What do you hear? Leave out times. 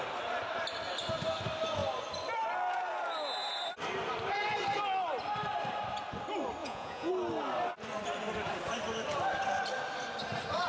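Futsal play on an indoor wooden court: many short rubber-shoe squeaks sliding up and down in pitch as players turn and stop, with sharp ball kicks and players' shouts.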